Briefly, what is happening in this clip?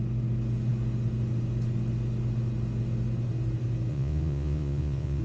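Steady low hum with a fainter higher tone above it: room tone.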